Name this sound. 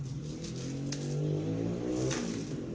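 plastic wrap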